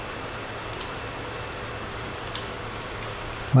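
Two faint computer mouse clicks about a second and a half apart, over low room tone.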